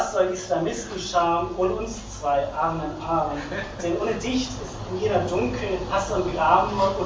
The fourth synergeitic symposium this year held at DER KANAL. Here we can present, alas, but one of the plentiful literary fruit: Niklas is reading out a letter from Rudyard Kipling to Bud Spencer, taken from the abundant correspondence of these two modern heros.
Berlin, Germany, 22 August 2010